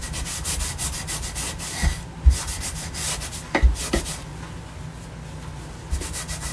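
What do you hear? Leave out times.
Cloth rubbing wax into a bare wooden Christmas-tree cutout in quick back-and-forth strokes, a soft dry scratching, with short pauses and a few light knocks. This is the waxing stage that seals the raw wood so a transfer won't stick to it.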